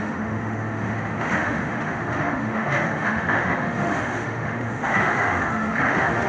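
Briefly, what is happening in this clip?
A Caterpillar excavator and track loader working a demolition site: diesel engines running steadily under the clatter and crunch of broken concrete being grabbed and dropped.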